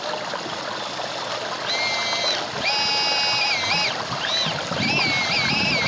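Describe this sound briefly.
Steady running water trickling into a garden pond.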